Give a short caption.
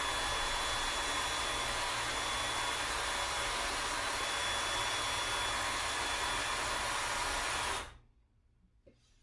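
Handheld power drill running steadily, twisting plastic-bag strands into rope.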